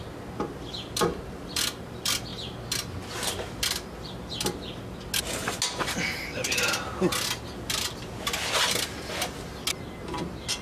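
Hand ratchet clicking in short, uneven strokes on the 17 mm caliper bolts of a Lexus IS300's rear brake. About two-thirds of the way in come stretches of metal scraping as the rust-stuck caliper is worked free of the rotor.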